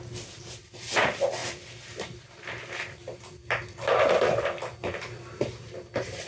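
Plastic litter scoop scraping and rustling through paper bedding and hay in a plastic rabbit litter box, in several short bouts, the loudest about three and a half seconds in.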